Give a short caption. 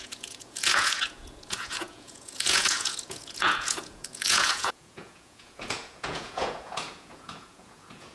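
Kitchen knife chopping fresh greens on a wooden cutting board.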